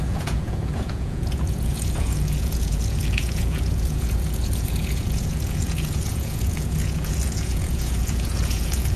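Flat, uncarbonated 7-Up pouring in a steady stream from a plastic soda bottle into a plastic bag of popcorn, over a steady low hum.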